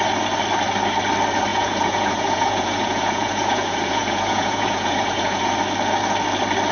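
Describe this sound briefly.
Beko WTB741R2A front-loading washing machine in its wash phase: a steady motor whirr and hum as the drum turns a full load in soapy water, with water swishing inside.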